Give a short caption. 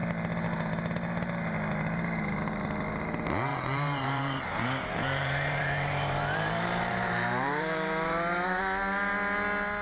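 Small two-stroke gasoline engines of large-scale RC buggies.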